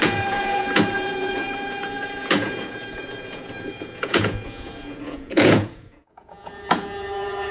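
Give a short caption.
Train-like whine of a homemade VVVF inverter driving a squirrel-cage induction motor: the motor's magnetic excitation noise, several tones at once.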